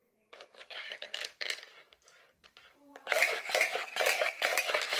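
Dice rattling and clicking inside a dice cup as it is swirled across a wooden floor to stack them. It comes in two spells, a shorter one about half a second in and a louder, longer one from about three seconds in.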